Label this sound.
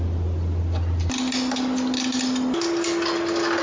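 spanner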